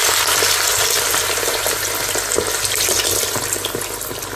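Water poured from a plastic bottle into a cooking pot full of chard and lentils, splashing onto the vegetables with a steady hiss that gradually fades.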